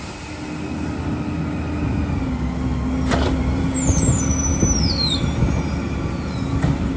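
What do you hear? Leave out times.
Rear-loader garbage truck: the packer hydraulics whine with a steady tone while the blade cycles.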